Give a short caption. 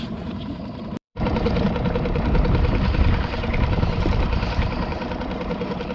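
Small boat's outboard motor idling in neutral: a steady low running hum with wind and water noise on the microphone.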